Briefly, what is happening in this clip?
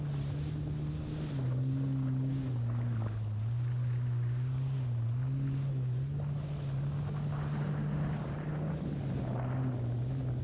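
Jet ski engine running hard at speed over rushing water.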